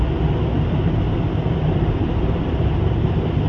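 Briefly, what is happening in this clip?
Maize-flour puri deep-frying in hot oil in a kadhai: a steady sizzle and bubbling of the oil.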